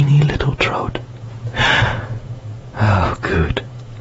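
A man's low voice close to the microphone, whispering and murmuring in short bits with a breath between them, over a faint steady low hum.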